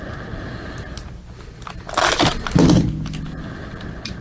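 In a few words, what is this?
card pack wrapper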